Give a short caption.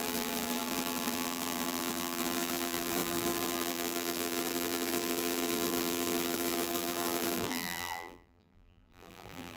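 Compact electric pressure washer running with a steady motor-and-pump hum as the wand sprays water.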